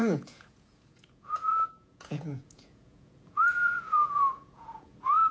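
A man whistling through pursed lips: four short whistled notes, the longest a falling note about three and a half seconds in, ending on a short rising note.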